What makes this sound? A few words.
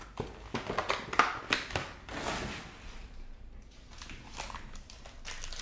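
card packs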